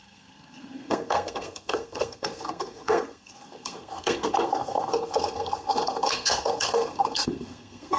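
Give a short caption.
Workbench handling clatter: scattered knocks, taps and scrapes of wood and metal as a wooden shooting board is positioned and fixed to the bench with a bar clamp.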